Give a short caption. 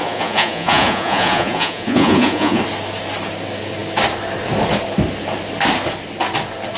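Repeated knocks and clatter of a canister vacuum cleaner's wand and hose and of household things being bumped and moved, over a steady background hum.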